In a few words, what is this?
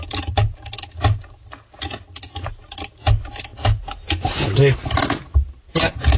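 spanner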